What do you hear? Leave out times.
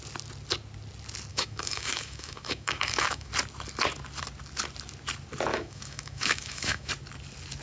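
Purple slime packed with foam beads being squeezed and kneaded by hand, crackling and popping in irregular bursts.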